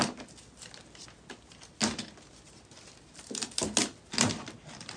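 Artificial plastic berry sprays handled and pulled apart by hand, their stems coming off: faint, irregular plastic clicks and crinkles, busiest near the end.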